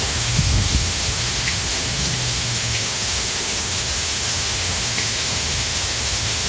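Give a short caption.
Steady rain hissing through a thunderstorm.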